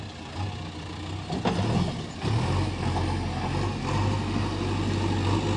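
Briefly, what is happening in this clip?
JCB 3DX backhoe loader's diesel engine running under load.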